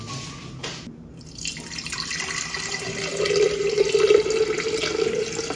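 Water pouring in a stream into a tall glass cylinder vase holding flower stems, starting about one and a half seconds in and growing louder about three and a half seconds in as the vase fills.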